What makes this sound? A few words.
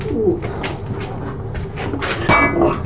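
tool handling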